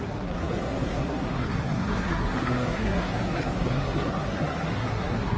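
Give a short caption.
Road traffic on a city street: car engines running and passing close by, a steady rumble with the hum of an idling engine.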